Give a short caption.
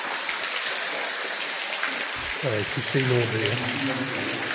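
A small cascade of water running steadily underground: a continuous, even rushing hiss.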